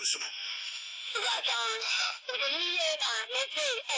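A voice speaking, heard through the thin, band-limited sound of a radio or phone line, with a steady hiss behind it.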